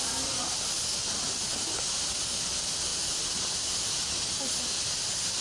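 Steady high-pitched hiss of outdoor forest background noise, with a few faint, distant voices.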